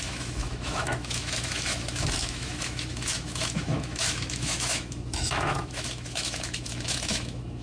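Packaging crinkling and tearing as a pasta box is opened by hand, mixed with scattered light clinks and knocks of kitchen things; the loudest knock comes about five and a half seconds in.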